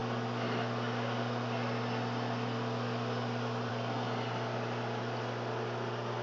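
A 1200-watt LG microwave oven running mid-cook: a steady electrical hum over an even rush of air.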